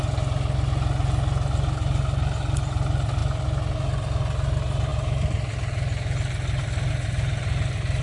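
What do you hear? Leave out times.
John Deere tractor's diesel engine running steadily as it pulls a tined seed drill through tilled soil.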